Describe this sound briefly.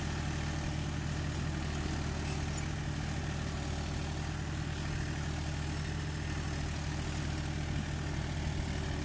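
Tractor engine running steadily under load while pulling a mounted disc plough through the soil, with an even low drone.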